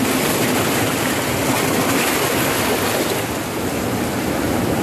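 Steady rushing of sea waves and wind, setting in abruptly and holding at an even level.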